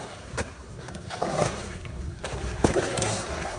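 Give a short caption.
Water sloshing around waders as someone wades in icy river shallows, with a few scattered sharp cracks and clinks of thin shore ice breaking underfoot.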